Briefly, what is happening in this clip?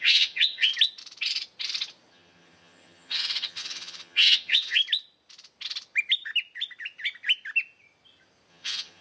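Caged bulbul giving fast chattering 'rik' calls: quick runs of short falling notes alternate with harsh clicking rattles, in repeated bouts with brief pauses. This is the aggressive scolding call a decoy male directs at a rival or captive bird.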